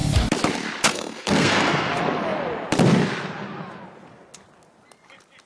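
Explosive blasts: a sharp crack about a second in, then two loud booms about a second and a half apart, each trailing a long rolling rumble that dies away.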